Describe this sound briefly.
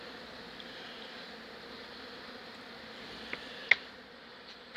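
Honeybees buzzing steadily over the open frames of a hive.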